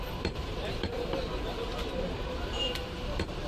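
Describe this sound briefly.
Butcher's cleaver chopping goat leg meat on a wooden log chopping block: about six sharp, separate chops at uneven intervals, with voices murmuring in the background.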